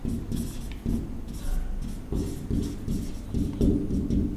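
Marker pen writing on a whiteboard: a run of short, irregular strokes as words are written out, over a low steady hum.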